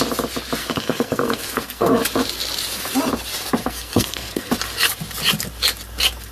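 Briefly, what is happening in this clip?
A knife scraping and peeling a dirty carrot over newspaper, heard as scattered scrapes and sharp clicks.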